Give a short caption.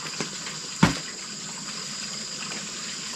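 Domestic fowl calling.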